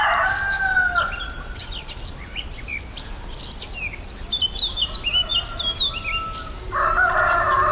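A rooster crowing twice, once at the start and again about six and a half seconds in, with small birds chirping in quick short notes in between.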